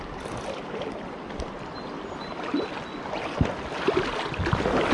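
Shallow river running over rocks: a steady rush of flowing water, with a few short low thumps from about three and a half seconds in.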